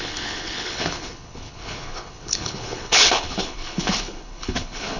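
Footsteps scuffing and crunching on a gritty concrete floor: a few short, irregular sounds, the loudest just after three seconds in, over faint room hiss.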